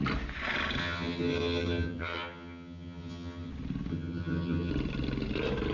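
Jaguar roaring in a series of calls over a steady low rumble: a short call at the start, a longer one about a second in, and a louder one building near the end.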